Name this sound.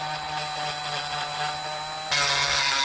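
hammer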